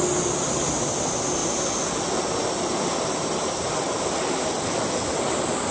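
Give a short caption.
Steady outdoor ambience: wind on the microphone over an even background noise, with a constant high-pitched hiss throughout.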